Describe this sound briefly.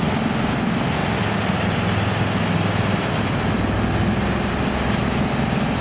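Drum wood chipper and a tracked excavator running together: steady mechanical noise with a low engine note that shifts in level a few times.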